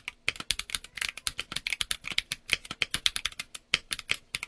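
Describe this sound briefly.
Continuous typing on a Keychron Q1 V2 mechanical keyboard with an FR4 plate and PE foam, Akko Lavender Purple tactile switches and doubleshot PBT Cherry-profile keycaps. A dense run of keystrokes broken by a few brief pauses.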